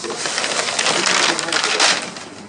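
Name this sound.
paper rustling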